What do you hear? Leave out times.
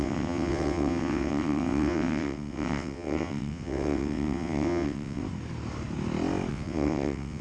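Dirt bike engine revving up and down over and over as the throttle opens and closes.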